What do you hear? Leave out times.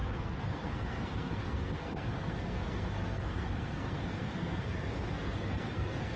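Heavy vehicle engines running.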